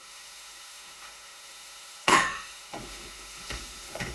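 Onions, carrots and shiitake mushrooms sizzling in a stainless steel sauté pan once its lid comes off. About halfway there is one loud metallic clang of the steel lid being set down. After that a utensil scrapes and knocks against the pan as the vegetables are stirred.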